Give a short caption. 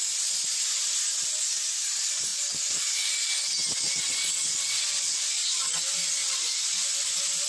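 Electric angle grinder with an abrasive disc sanding carved wood, its motor whining steadily over a gritty hiss. The whine's pitch dips briefly a few times.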